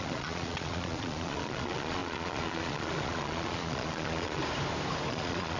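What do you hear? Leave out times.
Fast-flowing river water rushing through choppy shallows beside a concrete wall, a steady, even rush.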